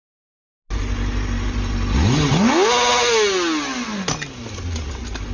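Sport motorcycle engine idling, revved once with the pitch rising and then falling back. This is followed by a sharp knock, the car's side mirror being struck. The sound cuts in about a second in and cuts off abruptly just before the end.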